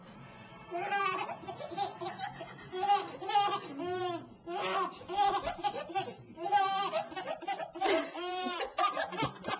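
A seven-month-old baby laughing hard, overtired, in a long string of short high-pitched giggles one after another, starting about a second in.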